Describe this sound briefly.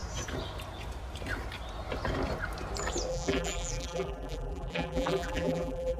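Wooden spatula stirring and scraping chicken pieces in a thick yogurt and spice mixture in a steel pot, with a few knocks against the pot.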